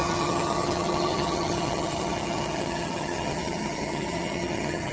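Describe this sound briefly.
Radio-controlled model semi-truck running while it hauls an RC bulldozer on a lowboy trailer.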